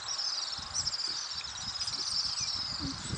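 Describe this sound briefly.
Insects chirring in fast pulsing trills, steady and high-pitched.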